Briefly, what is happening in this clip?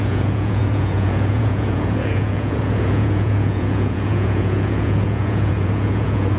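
Loud room noise of a busy small eatery: a steady low hum under an even rushing noise, with faint voices in the background.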